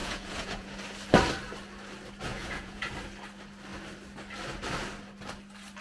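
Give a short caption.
Hard objects clattering and knocking as someone moves things around a workshop.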